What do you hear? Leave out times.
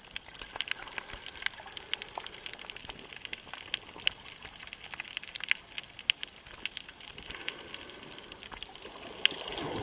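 Underwater ambience over a rocky reef: a steady crackle of irregular sharp clicks and pops.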